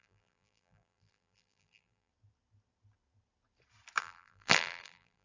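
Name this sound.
knock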